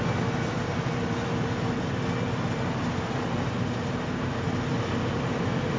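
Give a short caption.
John Deere self-propelled forage harvesters chopping maize, with tractors running alongside: a loud, steady mechanical drone with a constant low hum.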